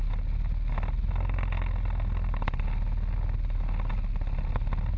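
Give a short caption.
ATV engine running while the vehicle crawls over a rough, muddy forest trail, with knocks and rattles from the bumps throughout.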